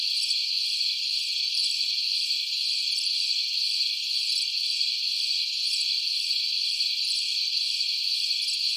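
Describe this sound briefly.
A continuous high-pitched insect chorus with a fast, even pulsing trill, unchanging throughout.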